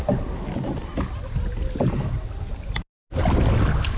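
A canoe being paddled: the paddle dips and splashes, with a few light knocks and wind rumbling on the microphone. The sound cuts out briefly about three seconds in.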